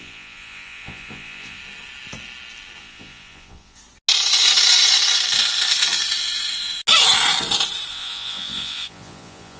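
A Budgett's frog's defensive scream, a loud, harsh hissing scream that starts suddenly about halfway through and lasts about three seconds, then a second scream that fades away. Before it, only a few faint clicks.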